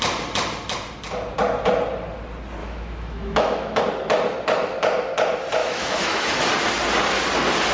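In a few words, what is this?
hand sanding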